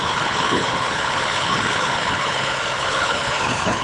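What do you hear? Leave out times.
Kubota M6040SU farm tractors' diesel engines running steadily under load as they drag levelling blades through loose field soil. Irregular low buffeting comes and goes throughout and makes the loudest moments.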